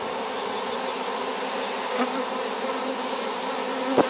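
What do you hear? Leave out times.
Honeybees buzzing in a steady hum at the entrance of a wooden hive that holds a newly hived swarm, with a few brief louder buzzes here and there.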